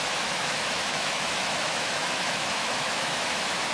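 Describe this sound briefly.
Small waterfall cascading over rock ledges: a steady rush of falling water.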